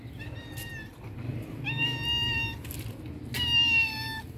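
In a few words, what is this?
cat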